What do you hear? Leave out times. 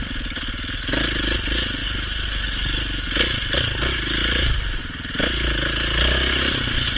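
Dirt bike engine running as the bike is ridden at speed along a rough trail, heard from the rider's helmet. Short clattering knocks come through again and again as the bike goes over bumps.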